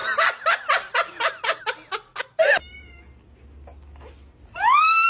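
A cat crying: a fast run of about a dozen short pitched cries, then after a pause one long rising meow.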